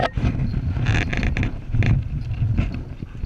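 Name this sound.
rustling vegetation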